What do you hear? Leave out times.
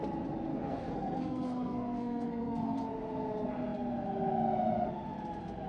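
Keikyu electric train pulling away and accelerating: the motor inverter whines in several overlapping tones that slowly shift in pitch, over the rumble of the wheels on the rails.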